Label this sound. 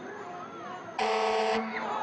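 vehicle horn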